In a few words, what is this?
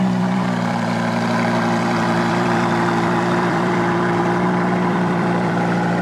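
car engine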